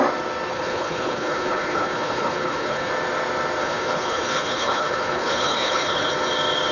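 Small metal lathe running with the spindle turning an acetal (Delrin-type) rod, a steady hum and whine of the motor and drive. About three and a half seconds in, a faint high-pitched tone comes and goes as the parting tool starts cutting off the piece.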